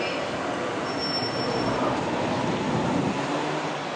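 Black Range Rover SUV pulling away slowly, a steady low engine and tyre noise, with a brief faint high squeal a little over a second in.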